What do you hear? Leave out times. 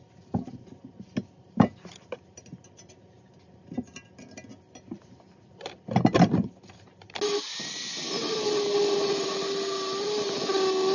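Tools and metal parts being handled at a workbench: many scattered clicks and knocks.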